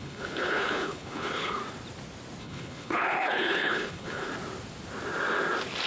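A person breathing close to the microphone: several breaths, each about half a second to a second long, the loudest about two and a half seconds in.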